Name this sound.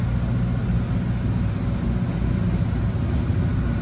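rumble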